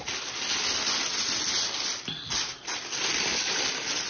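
Tissue paper rustling and crinkling as hands unfold and lift it.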